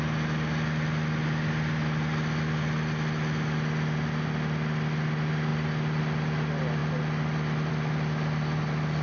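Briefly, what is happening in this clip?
Piper Warrior's four-cylinder Lycoming engine and propeller running steadily in flight, heard from inside the cabin.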